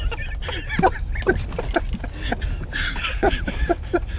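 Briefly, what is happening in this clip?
Men laughing in short, broken bursts over a steady low rumble.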